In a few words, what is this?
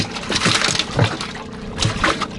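fish splashing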